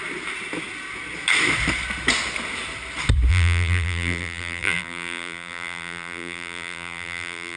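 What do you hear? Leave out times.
Ice-hockey rink sounds heard from inside the goal: skate blades scraping the ice and a few sharp knocks of puck and stick impacts.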